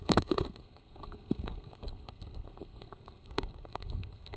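Footsteps walking over grass and leaves, an irregular run of soft steps, with a cluster of louder knocks in the first half-second from the camera being handled.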